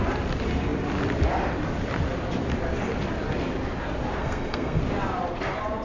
W 35th St, New York, NY, USA - Wooden Escalators from the 1920s and 1930s.
Sound of the wooden escalators at Macy's dating from the 1920s and 1930s.
The New York Times describes the sound as "Bu-da-bumbum, bu-da-bumbum, bu-da-bumbum."
Also, listen to the recording made by david.j.pitt :